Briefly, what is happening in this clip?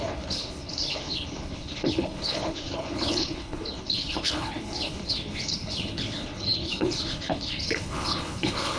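Small birds chirping, a quick run of short, falling chirps repeating without a break, over a low background hum. A few sharp clicks stand out.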